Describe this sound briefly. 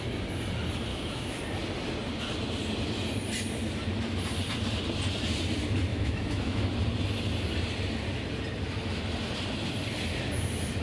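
Double-stack intermodal container train rolling past close by.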